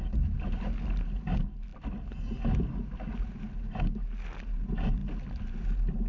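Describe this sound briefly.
Wind buffeting the microphone of a camera mounted on a small sailing dinghy, a steady heavy rumble, with waves slapping and knocking against the hull many times as it sails through choppy water.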